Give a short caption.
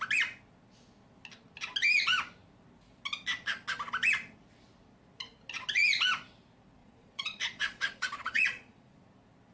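Cockatiels calling.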